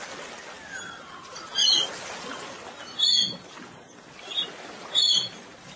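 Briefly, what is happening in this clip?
Australian bush birds calling at dawn.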